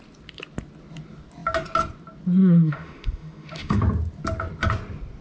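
A spoon clinking against a dish several times, some strikes ringing briefly, as soup is served over rice.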